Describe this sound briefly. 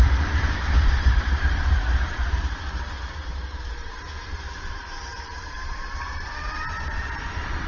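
SodiKart electric go-kart's motor whining as it drives, the pitch rising steadily several times as it accelerates down the straights and dropping back for the corners, over a heavy low rumble.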